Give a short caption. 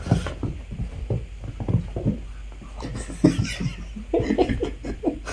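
Kittens scampering and pouncing on carpet after a wand toy: an irregular run of soft thumps and patters.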